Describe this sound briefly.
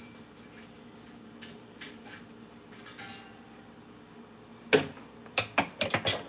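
Kitchen handling sounds: a few light clicks.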